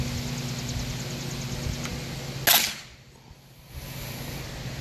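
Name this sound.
air rifle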